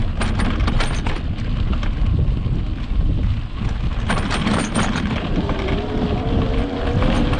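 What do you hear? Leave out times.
Electric mountain bike being ridden on a rough dirt trail.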